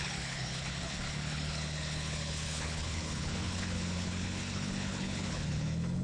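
A Toyota 4x4's engine running under load as the vehicle crawls up a steep, muddy slope, with the revs rising about five seconds in.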